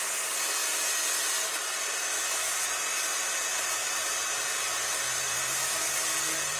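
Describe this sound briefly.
Battery-powered Stihl chainsaw running under the trigger and cutting into the wood of a carving, with a steady electric motor whine and chain noise.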